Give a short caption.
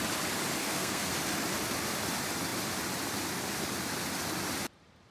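Steady rush of falling water from a waterfall.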